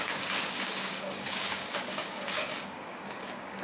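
Plastic packaging crinkling and rustling as a small action figure is unwrapped by hand, a quick run of crackles that dies away about three seconds in. A hummed vocal note starts at the very end.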